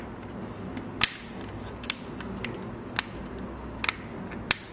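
Sharp plastic clicks, about eight of them, the loudest about a second in, as the white plastic back cover of a THL smartphone is pressed and snapped into place on the phone's body.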